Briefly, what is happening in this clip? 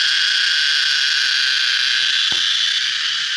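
Cicada calling at close range.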